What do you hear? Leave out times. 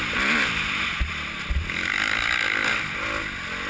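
Dirt bike engine revving up and falling back over and over as the rider works the throttle through the gears, with scattered knocks and rattles from the bike bouncing over rough ground.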